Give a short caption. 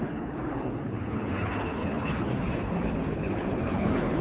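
Boeing 767-300ER's twin jet engines at takeoff power as it climbs out, growing steadily louder, with a high whine that slowly falls in pitch.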